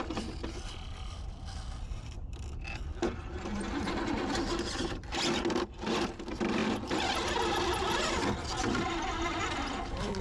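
Electric motor and geared drivetrain of a Redcat Ascent RC rock crawler whining steadily at low speed as it climbs a rock. A few louder knocks come about halfway through, as it bumps over the rock.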